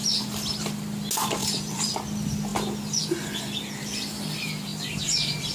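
Small birds chirping faintly in the background, over a steady low hum. A sharp click about a second in is the loudest sound, and a lighter click comes about two and a half seconds in.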